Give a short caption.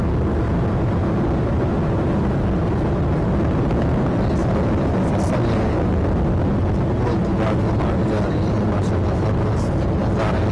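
Loud, steady rumble of a vehicle on the move, engine and road noise so strong that it overloads the microphone.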